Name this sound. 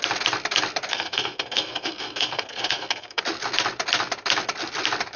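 computer mouse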